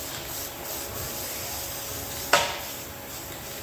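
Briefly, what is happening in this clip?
A 40-horsepower DC motor running on test, giving a steady whir with its carbon brushes rubbing on the commutator.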